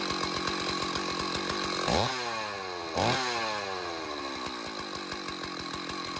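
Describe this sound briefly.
Stihl 038 two-stroke chainsaw running just after a restart: idling.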